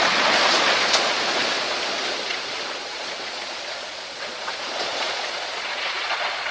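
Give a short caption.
Ocean surf washing into a rocky cove over a beach of rounded pebbles, the water rolling the stones.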